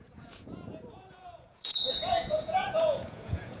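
Players' voices on a small-sided football pitch, faint at first. About two seconds in comes a sudden sharp knock, and then louder shouting.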